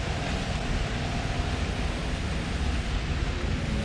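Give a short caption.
Small boat's outboard motor running steadily under way, with wind rushing over the microphone.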